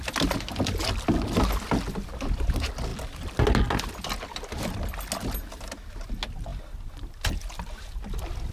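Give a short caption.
Wind rumbling on the microphone and water sloshing against a small fishing boat's hull, broken by a series of sharp knocks and splashes as a gaffed yellowfin tuna is held against the side of the boat.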